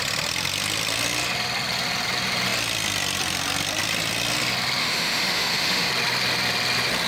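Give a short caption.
Small Massey Ferguson diesel tractor engine working hard under load as it strains to pull a stuck, heavily loaded sugarcane trolley.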